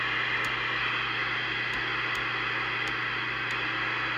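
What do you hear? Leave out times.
Harrier CBHQ UK 27/81 FM CB base station's speaker giving a steady receiver hiss on empty channels as its channel selector is stepped through the band, with small clicks as it changes channels.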